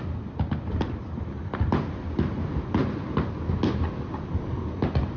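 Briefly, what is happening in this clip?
Aerial fireworks display: an irregular run of sharp bangs and crackles over a steady low rumble.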